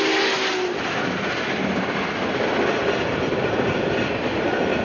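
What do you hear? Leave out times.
Union Pacific 844's steam chime whistle sounding a long blast of several tones together, falling in pitch as the locomotive goes by. It gives way to the rumble and clickety-clack of the passenger cars rolling past. Later come two more long blasts in a row, with a brief break between them.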